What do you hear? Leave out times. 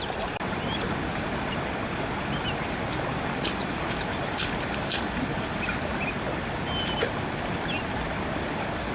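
A small shovel digging into clay soil, with loose earth crumbled and scooped by hand. There are a few sharp knocks.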